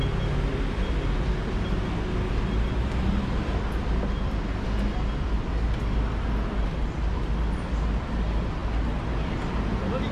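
Busy city street ambience: a steady low rumble of traffic and vehicle engines with indistinct voices of people walking by.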